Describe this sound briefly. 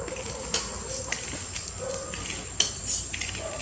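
Baby long-tailed macaque crying in short, faint, repeated calls.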